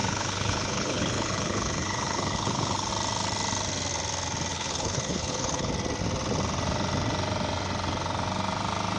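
Mercury outboard motor running steadily under way while towing a loaded inflatable raft.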